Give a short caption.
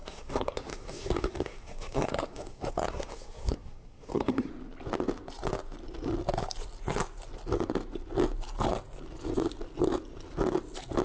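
Close-up crunching and chewing as crunchy sugar-coated candy is bitten and eaten, a dense stream of sharp crackly bites.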